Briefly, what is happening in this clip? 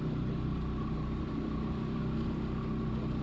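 Evinrude outboard motor running steadily with the boat under way, its steady drone over a rush of noise.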